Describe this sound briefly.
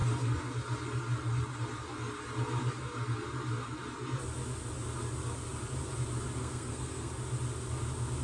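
TCL TWF75-P60 direct-drive inverter front-load washing machine running steadily at speed in its final spin, its drum and motor giving a deep, even hum.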